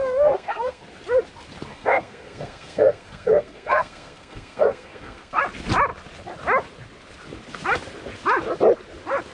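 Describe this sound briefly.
Hunting dogs barking and yelping.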